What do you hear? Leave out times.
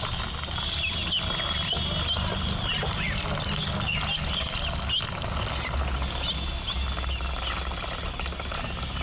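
Ducklings peeping: short high chirps, repeated irregularly, over a low steady rumble.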